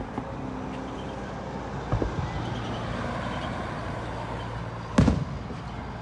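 Fireworks bursting: a small pop about one and a half seconds in and a louder bang about four and a half seconds in. Between them runs the steady noise of cars passing on the road.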